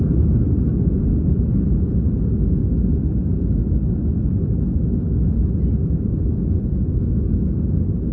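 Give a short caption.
Airbus A320-200's twin jet engines at takeoff thrust, heard inside the cabin from a seat behind the wing: a loud, steady, deep rumble mixed with the roar of the wheels rolling down the concrete runway.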